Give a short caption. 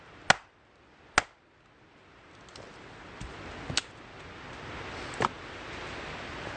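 Small axe splitting a log of firewood on a chopping block.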